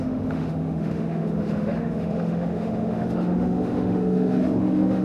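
A motor engine running steadily at low revs, a low hum that climbs slightly in pitch and grows a little louder in the second half, with faint voices in the background.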